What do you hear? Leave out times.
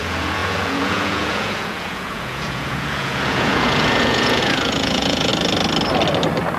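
Military vehicle engine running as it drives: a steady low engine note.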